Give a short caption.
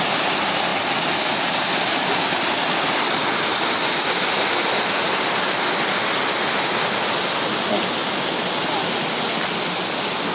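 Small stream cascading over mossy rocks.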